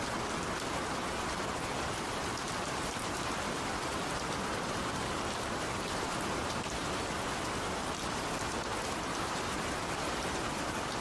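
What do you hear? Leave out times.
Steady rain falling on a window pane: an even hiss with scattered sharp ticks of single drops.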